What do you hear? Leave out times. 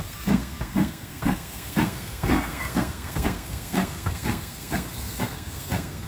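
Great Western steam locomotive sounding its whistle in three short notes.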